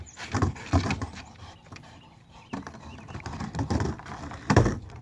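Skateboard rolling and knocking on a plywood pump-track floor as a dog rides and pushes it: irregular knocks and clatters over a low wheel rumble, the loudest near the end.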